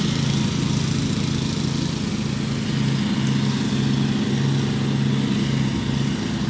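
A small engine running steadily, a low hum that swells and fades slightly about once a second.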